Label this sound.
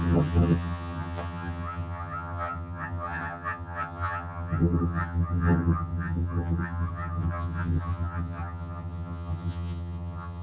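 goose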